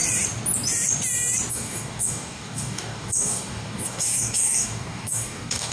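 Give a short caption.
Marmoset giving many short, high-pitched chirps and squeaks, with a few quick wavering trills, and an occasional sharp click.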